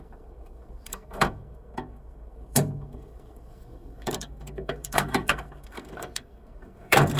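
Plastic wiring-harness clip being pushed and pried out of a 2001–2005 Honda Civic's sheet-metal trunk lid: scattered clicks and knocks, the loudest about six and a half seconds in.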